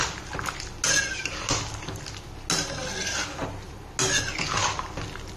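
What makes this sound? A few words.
spatula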